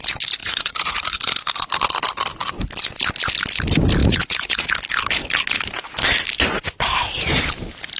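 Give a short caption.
Long acrylic fingernails rubbed and scraped rapidly against teeth close up to the microphone, an ASMR imitation of toothbrushing: a fast, irregular run of scratchy clicks.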